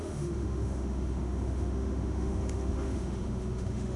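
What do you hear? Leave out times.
A Honda Odyssey minivan driving slowly, heard from inside the cabin: a steady engine hum with tyre and road noise, its pitch shifting a little as the speed changes.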